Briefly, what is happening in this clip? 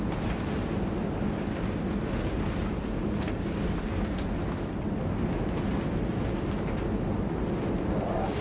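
Tropical-cyclone wind blowing around a moored sailboat, heard from inside its cabin as a constant roar, with a few brief clicks.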